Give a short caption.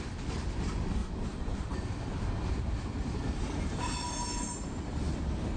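Freight cars rolling past close by: a steady low rumble with the wheels clicking over the rail joints.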